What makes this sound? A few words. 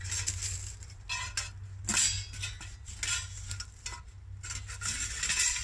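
stove parts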